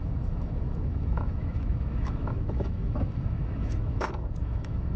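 Light clicks and taps of pyrotechnic cartridges and tape strips being handled on a wooden workbench, with one sharp click about four seconds in, over a steady low rumble.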